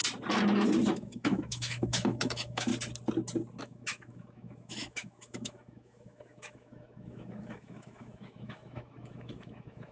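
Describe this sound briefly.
Front-load washing machine working a load of bedding.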